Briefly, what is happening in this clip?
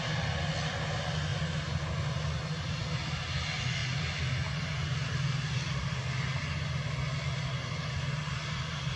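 An ATR 72's twin turboprop engines running steadily as the aircraft rolls along the runway: an even, low propeller drone with a fainter whine above it.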